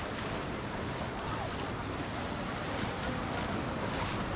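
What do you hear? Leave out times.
Sea surf breaking and washing in, with wind noise on the microphone.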